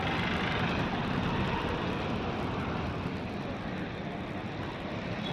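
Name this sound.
ambient noise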